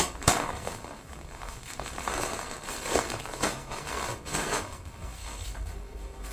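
Plastic-packed rice sacks crinkling and rustling as they are handled and stacked, with a couple of short knocks near the start.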